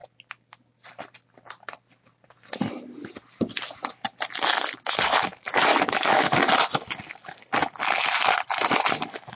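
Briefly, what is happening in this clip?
Foil wrapper of a Panini basketball card pack being torn open and crinkled by hand.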